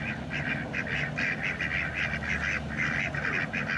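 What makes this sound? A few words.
duck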